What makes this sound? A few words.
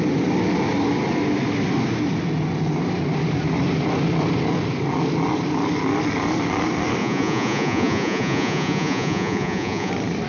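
lawn mower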